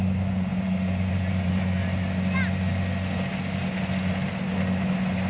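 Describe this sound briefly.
Kubota DC-70 rice combine harvester's diesel engine running steadily with a deep hum while cutting and threshing rice, growing louder as the machine draws nearer.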